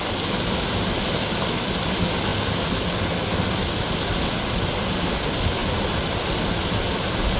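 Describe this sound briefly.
Waterfall's steady rush of falling water, an even, unbroken hiss.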